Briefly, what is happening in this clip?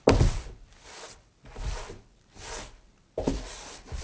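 Wooden rolling pin worked back and forth over floured bread dough on a wooden board.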